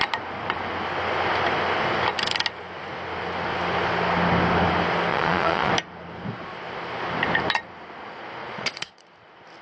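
A few sharp, scattered metal clicks and clinks of hand tools on the outboard's propeller nut and cotter pin, over a steady hiss.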